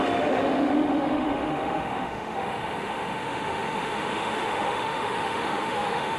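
Steady in-flight cockpit noise of a Tornado GR1 jet, the rush of airflow and its twin RB199 engines, with a level hum in it; the noise dips slightly about two seconds in.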